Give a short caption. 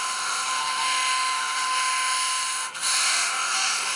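Enamel cloisonné with its silver wire ground wet against a JOOLTOOL's spinning coarse 3M Flex Diamond disc at high speed: a loud, steady grinding hiss over the machine's constant whine.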